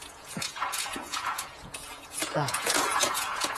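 Handling noise from a drain inspection camera's push-rod cable being worked against a snag: scattered clicks, knocks and rubbing, with a sharp click about two and a half seconds in and a short grunt from the man just before it.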